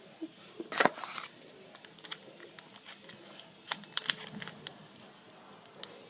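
Mega Sour Gum sweet wrapper crinkling and crackling as it is handled: a burst of rustling about half a second in, then scattered sharp crackles.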